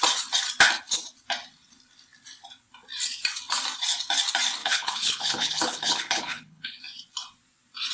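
Wire whisk beating a semolina and yogurt batter in a bowl, its wires clicking and scraping against the bowl in quick strokes, with short pauses about one and a half seconds in and near the end. The batter is being whisked until no lumps remain.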